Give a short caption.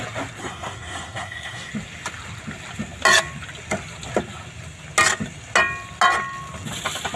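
A metal spatula scraping and clinking irregularly against an aluminium wok while stir-frying meat and vegetables. Some clinks ring briefly, over the steady hiss of the frying.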